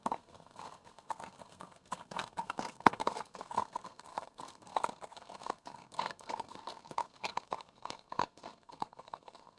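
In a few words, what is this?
horse hooves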